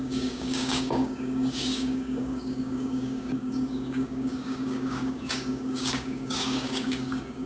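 Crumbly flour-and-butter mixture being cut and scooped in a bowl with a pastry blender and a measuring cup: irregular soft scraping strokes over a steady low hum.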